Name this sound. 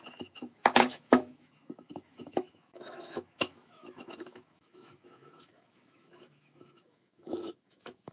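cordless drill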